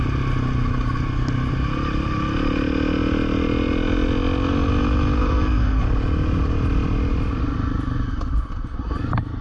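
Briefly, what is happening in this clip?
Honda CRF250L's single-cylinder four-stroke engine running hard as the bike labours through deep soft sand, its revs rising and falling again and again.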